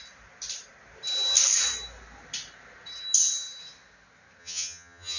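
Cordless drill driving a screw into a ceiling beam in four short bursts, each up to about a second long, with a high whine and hiss.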